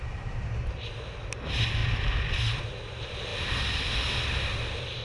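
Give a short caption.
Air rushing over a helmet-mounted camera's microphone during a parachute descent under an open canopy: a steady low rumble of wind buffeting with a hiss that swells and fades several times.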